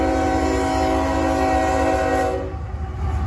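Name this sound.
locomotive horn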